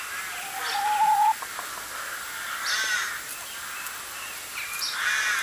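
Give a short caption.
Free-range hens calling and clucking, short repeated calls throughout.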